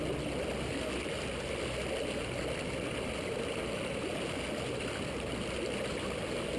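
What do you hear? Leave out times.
Steady rush and gurgle of water streaming along a sailboat's hull as it runs downwind under spinnaker.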